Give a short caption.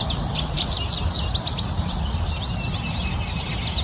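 A flock of small finches chirping and twittering continuously in quick, high notes, which the observer takes mostly for yellow finches (American goldfinches) mixed with some other finch.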